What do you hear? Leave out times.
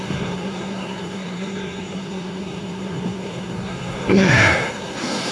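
A man's voiced, effortful exhales during a hard exercise.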